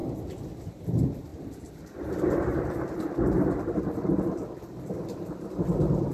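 Thunder rumbling in rolling surges, the biggest building about one and a half seconds in and rolling on for several seconds, over the patter of rain.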